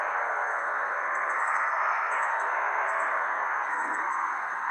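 Steady hiss of outdoor ambience with insects chirping in short, very high-pitched pulse groups that repeat every second or less.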